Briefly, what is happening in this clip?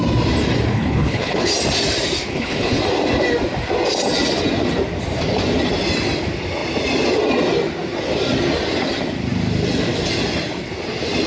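A passenger train passing close by.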